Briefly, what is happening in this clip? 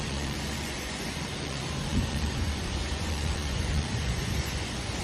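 Automatic soft-close hinge assembly machine running, with vibratory bowl feeders and pneumatic stations: a steady low hum under an even hiss.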